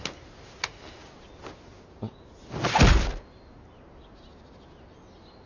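A few faint knocks, then a single loud thud about two and a half seconds in, over a quiet low background hum.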